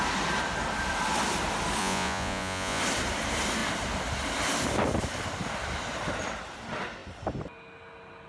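Electric train running through a station at speed without stopping: a steady rush of wheels and air with repeated wheel clatter and a sharper clank about five seconds in. It tails off and then cuts abruptly to a low steady hum near the end.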